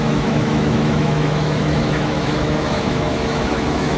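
Steady hum of a running fan, with an even airy rush that does not change.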